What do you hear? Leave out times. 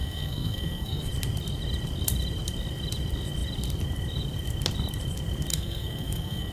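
Campfire crackling under a steady chorus of chirping crickets.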